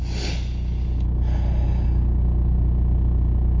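A long breathy exhale at the start, over the steady low hum of a car engine idling, heard from inside the cabin.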